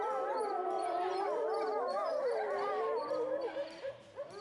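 A wolf pack howling in chorus, several wavering howls overlapping one another. The chorus thins out about three and a half seconds in, and a single long, slowly falling howl starts just before the end.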